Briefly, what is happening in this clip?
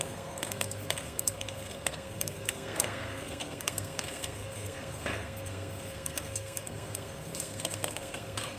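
Knitting needles clicking and tapping together in small irregular clicks as purl stitches are worked across a row, with a faint steady hum underneath.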